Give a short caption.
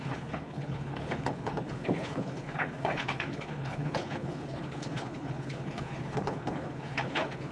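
Excavator engine running steadily from inside the cab while ore and rocks clatter irregularly into a steel hopper and rattle through a turning trommel scrubber.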